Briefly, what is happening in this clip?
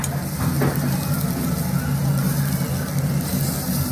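Meat sizzling on a table-set charcoal yakiniku grill, a steady hiss over a constant low hum.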